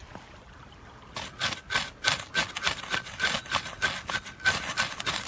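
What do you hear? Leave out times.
Hands scraping and digging through loose, crumbly soil, giving scattered crunchy rustles.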